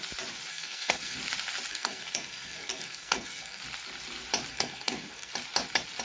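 Sliced onions and green chilli sizzling in hot oil in a kadai, with a metal ladle scraping and clinking against the pan as they are stirred. The sharp clinks come more often in the second half.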